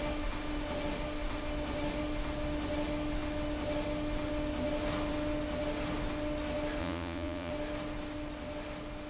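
A steady machine-like hum holding one constant pitch over a continuous rushing noise, growing slightly fainter near the end.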